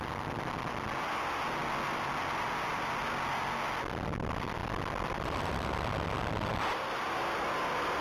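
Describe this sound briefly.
Loud, steady noise of a Top Fuel dragster heard from its cockpit camera: the engine and rushing air.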